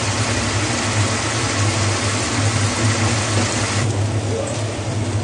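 Water poured from a measuring cup into a hot pan of frying spice masala, hissing and splashing. The hiss drops off about four seconds in.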